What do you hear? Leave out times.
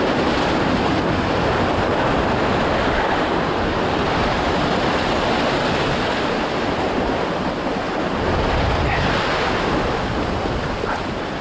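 Sea waves washing steadily against rocks, with wind on the microphone.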